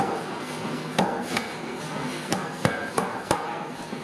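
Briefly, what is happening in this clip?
Power hammer repeatedly striking a hot Damascus steel billet in quick runs of blows, drawing it out towards a square bar. The machine's steady running noise carries on between the strokes.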